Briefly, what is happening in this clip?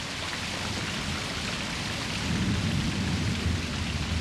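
Heavy rain of a tropical thunderstorm.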